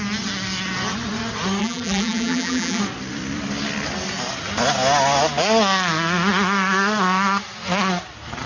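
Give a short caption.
Yamaha motocross bike engines revving on a dirt track, the pitch climbing and falling with throttle and gear changes.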